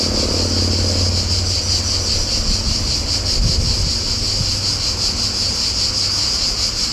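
Wind rumbling on the microphone over a steady, high insect chorus that flutters slightly, with a couple of soft bumps near the middle.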